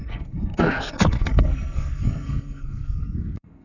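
A man's short frustrated groan about a second in, after losing a fish, over low wind rumble and handling noise on the microphone, with a few sharp clicks. The sound cuts off abruptly near the end into a quiet room.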